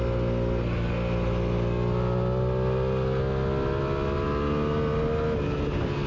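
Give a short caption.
Suzuki SV650 90-degree V-twin engine at racing speed, heard from on the bike. Its pitch climbs under hard acceleration and drops sharply several times at gear changes and braking.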